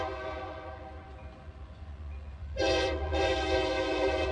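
Locomotive air horn, a Nathan K3LA on the lead Union Pacific SD70M of an approaching freight train, sounding a chord: one blast ends just after the start, then a long blast begins about three seconds in and carries on past the end. A steady low rumble lies underneath.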